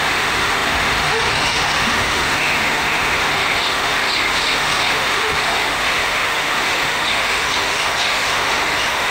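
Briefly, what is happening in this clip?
Chilean mockingbird (tenca) singing faintly.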